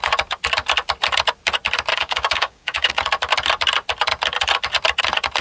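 Fast, continuous clicking, many sharp clicks a second, with a couple of brief breaks in the first half.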